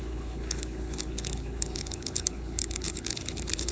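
Plastic links of a Wacky Track snap-and-click fidget toy clicking as they are twisted into new positions, in quick runs of sharp clicks about a second in and again near the end.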